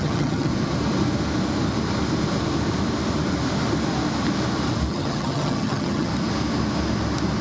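Cabin noise inside a Boeing 777-300ER rolling along the ground: a steady low rumble from its GE90 engines, airflow and wheels, with a faint thin high tone above it.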